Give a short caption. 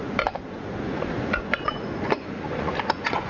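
Metal parts clinking and knocking as a hand-built engine and axle assembly is lowered into a motorcycle wheel's hub and fitted. There are several sharp clinks at irregular intervals, a few with a short ring.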